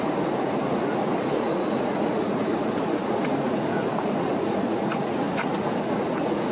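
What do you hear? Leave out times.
Night insects chirring: a steady high-pitched trill with a pulsing chirp repeating above it, over faint background noise.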